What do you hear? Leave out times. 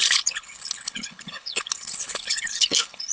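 Clothes being hand-washed in a basin of soapy water: wet scrubbing, sloshing and squelching in uneven bursts.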